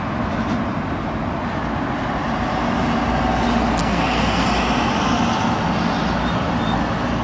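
Steady rumble and hiss of road traffic on an elevated city expressway, swelling a little about midway.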